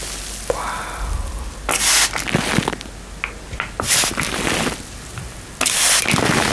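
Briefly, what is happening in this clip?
Hand-held trigger spray bottle spritzing water onto a cling-film-wrapped microphone.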